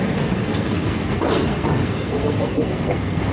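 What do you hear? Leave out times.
Six-car ED9M electric multiple unit approaching and running past close by.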